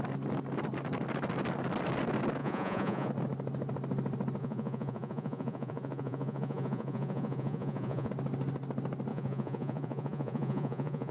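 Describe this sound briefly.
Helicopter engine and rotor running, a steady loud drone with a constant low hum.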